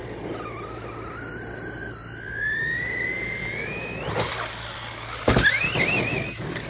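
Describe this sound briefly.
Team Associated Rival MT8 RC monster truck's brushless motor and drivetrain whining on a 6S battery, the pitch rising and falling over and over as the truck speeds up and slows down. There are a few sharp knocks along the way.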